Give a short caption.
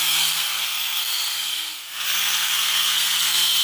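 Small metal nuts and bolts clinking and rattling against a plastic tub and a work mat, in scattered knocks.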